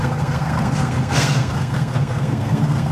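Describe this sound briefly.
A vehicle engine idling steadily with a loud, low rumble.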